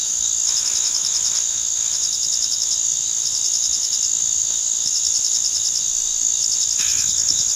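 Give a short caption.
Night insect chorus: a steady high-pitched trill with a faster pulsing trill a little lower, running without a break. Scattered sharp clicks sound over it.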